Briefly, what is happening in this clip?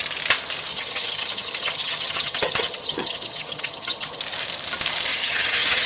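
Onions sizzling as they fry hard in a pan, browned almost to burning. A glass pan lid is lifted off and set down with a few sharp clinks.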